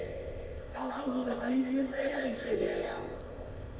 Marktplatz, Halle (Saale), Deutschland - echos of a Monday demonstration
Sound of a right wing party gathering (Montagsdemo) on Marktplatz, Halle. Only a few people are there, and what they say is hardly to understand because of the great echos between the church and surrounding houses. Trams also disturb their speeches periodically. It's cold and it rains
(Sony PCM D50, Primo EM172)
Halle (Saale), Germany, 24 October 2016, 19:45